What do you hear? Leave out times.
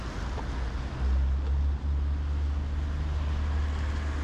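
City street traffic on rain-wet roads: cars passing with tyre hiss that swells several times over a steady low rumble.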